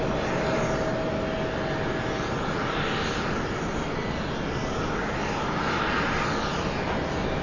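Boeing 767-300ER's twin jet engines at takeoff power during the takeoff roll: a steady rush of jet noise with slow sweeping swells in tone as the airliner passes.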